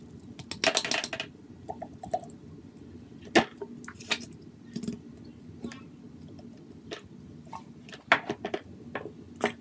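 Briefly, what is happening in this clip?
Slime being squeezed and scraped by hand out of a glass bowl and plastic tubs into a large plastic bowl: irregular sticky squelches and clicks, with knocks of the containers, coming in clusters.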